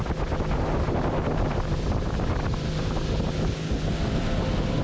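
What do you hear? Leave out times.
A motor running steadily under heavy wind and water rush.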